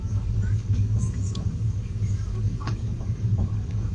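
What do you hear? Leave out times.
Steady low rumble of a moving express train, heard from inside a passenger coach.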